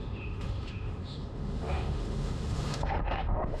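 A peacock bass being released into the pond, splashing into the water with a short burst of sharp strokes about three seconds in.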